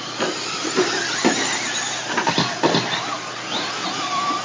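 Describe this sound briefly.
Several electric radio-controlled short course trucks racing on a dirt track, their motors whining and rising and falling in pitch as they speed up and slow for the corners, with scattered sharp clicks and knocks.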